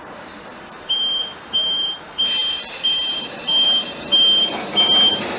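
Door-closing warning signal of an EN57AKM electric multiple unit: a row of about eight short, evenly spaced high beeps, roughly one and a half a second, starting about half a second in. Near the end the sliding doors run shut.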